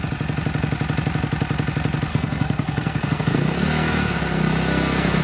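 Honda CRF250R dirt bike's single-cylinder four-stroke engine idling with an even beat, then revving up about three and a half seconds in and holding at higher revs as a beginner opens the throttle to try to pull away.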